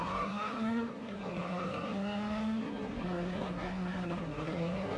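Rally car engine heard from inside the cabin, accelerating hard through the gears. The pitch climbs, drops at a gear change about a second in, climbs again, drops at another change about three seconds in, then holds fairly steady.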